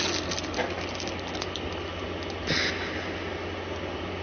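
Light crinkling and rustling of a clear plastic bag around a plastic model-kit sprue being handled, with a few small plastic clicks and two short rustles, over a low steady hum.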